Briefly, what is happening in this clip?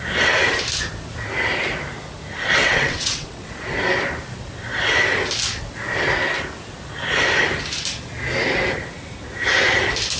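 A woman breathing hard with exertion while doing repeated deep squats.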